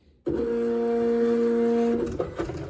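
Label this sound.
printer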